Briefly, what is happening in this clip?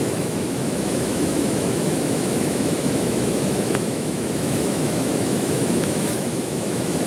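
Steady rushing water noise, even throughout, with no single event standing out.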